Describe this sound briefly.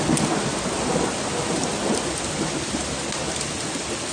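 Steady heavy rain with rolling thunder.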